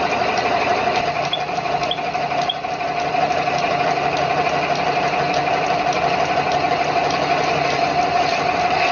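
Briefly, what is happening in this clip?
Metal lathe running while its cutter turns a white oak workpiece, taking off shavings: a loud, steady tone over a rough cutting noise.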